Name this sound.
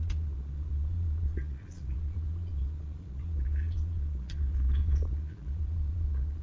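underwater rumble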